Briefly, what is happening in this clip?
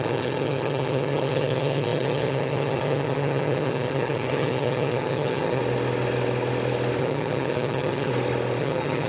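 An M35 army cargo truck and two Ford Power Stroke V8 turbodiesel pickups running hard and steady under load as they pull against each other in a tug of war.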